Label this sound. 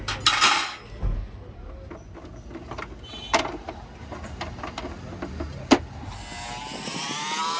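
buffing machine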